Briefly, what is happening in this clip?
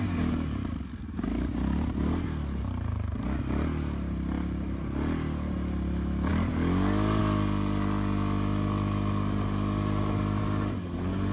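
ATV engine running while riding, its pitch climbing and dropping several times as the throttle is opened and closed.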